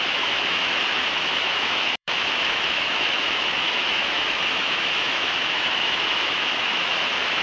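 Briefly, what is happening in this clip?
Steady rush of the Brooks River running over rocks and rapids, an even hiss of water with no change.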